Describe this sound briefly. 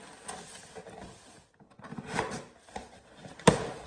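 Cardboard shipping box being opened and handled: irregular scrapes and knocks as the flaps are pulled up.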